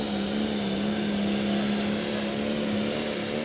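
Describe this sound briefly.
Super stock pulling tractor's diesel engine held at full throttle while dragging the weight sled, a loud steady engine note with a thin high whistle above it.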